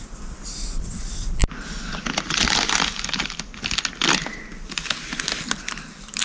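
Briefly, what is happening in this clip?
Foil snack packet crinkling as it is handled and torn open by hand, in many short crackles.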